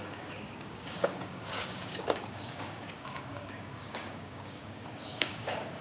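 A few sharp taps and clinks, about three in all, from a baby monkey handling food in a stainless steel bowl, over a low steady background.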